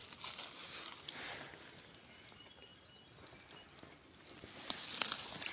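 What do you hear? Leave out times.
Dry leaf litter and twigs rustling and crackling in irregular small crackles.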